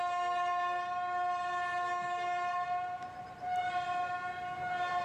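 Steam locomotive whistle blowing a long, steady, single-pitched blast. It breaks off about three seconds in and sounds again half a second later.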